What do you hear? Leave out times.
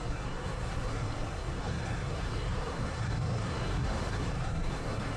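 A steady low rumble and hum, even throughout.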